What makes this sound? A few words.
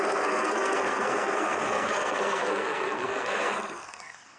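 electric drill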